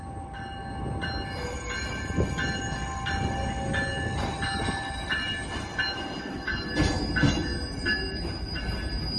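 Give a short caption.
River Line Stadler GTW diesel light-rail car running on street track, its wheels squealing as it rounds a tight curve.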